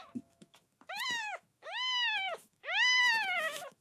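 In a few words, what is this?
kitten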